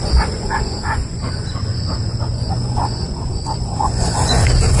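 A dog panting quickly and faintly, about three or four short breaths a second, over a low rumble.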